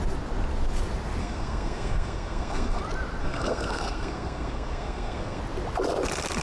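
Wind rumbling on the microphone. Near the end there is a loud, brief burst of splashing as a hooked tench thrashes at the surface.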